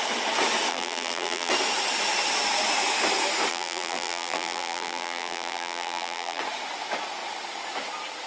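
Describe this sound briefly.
London Overground Class 315 electric multiple unit running along the platform, a steady rush of wheels and running gear with many quick clicks of the wheels over rail joints.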